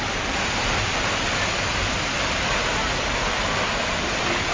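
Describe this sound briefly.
Steady rushing of a waterfall and the rocky, swollen brown river rapids below it.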